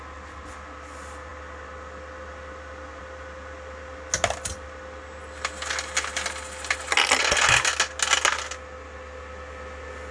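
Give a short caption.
Brass rifle cases clinking and clattering as a Dillon case feeder tumbles them and they drop through a case annealer into a catch box, over a steady machine hum. The clatter comes in bursts.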